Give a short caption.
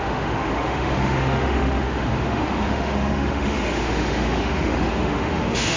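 Road traffic on a multi-lane city street: cars and buses passing in a steady rumble.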